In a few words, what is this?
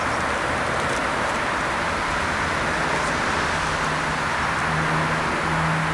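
diesel locomotive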